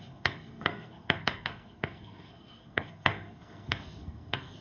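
Chalk on a chalkboard: a string of sharp, irregular taps as figures and letters are written, then a longer scrape near the end as a line is drawn.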